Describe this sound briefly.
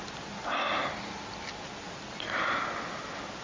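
A person breathing audibly in bed.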